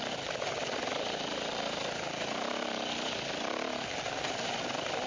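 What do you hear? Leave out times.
Off-road motorcycle engine running and revving up and down as the bike rides a dirt trail.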